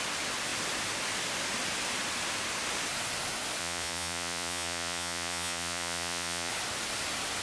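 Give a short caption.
Steady rush of spring meltwater cascading over rocks in a stream and waterfall, a continuous even noise of falling water.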